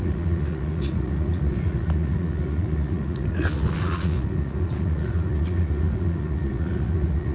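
A steady low hum, with a short hiss about three and a half seconds in.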